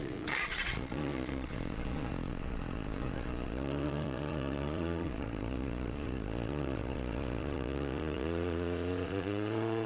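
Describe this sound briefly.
A 2018 Yamaha R6's inline-four with an Akrapovic full exhaust system, revving hard in long rising sweeps.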